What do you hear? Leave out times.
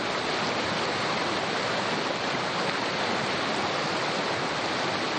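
A small creek rushing and babbling steadily over its bed, an even flowing-water sound with no breaks.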